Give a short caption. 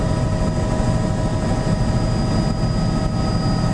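Tour helicopter's engine and rotor heard from inside the cabin: a loud, steady rumble with a steady whine over it.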